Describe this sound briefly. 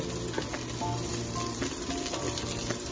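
Onion and garlic sizzling in hot oil in a stainless steel stockpot, with a spatula stirring and knocking against the pot in scattered clicks and taps.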